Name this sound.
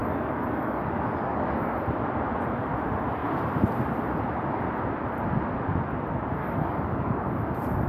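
wind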